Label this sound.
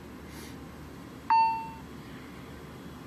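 cockpit chime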